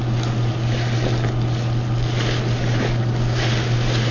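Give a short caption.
A steady low hum throughout.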